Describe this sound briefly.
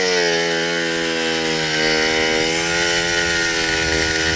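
Speedway bike's single-cylinder methanol engine, heard from on board.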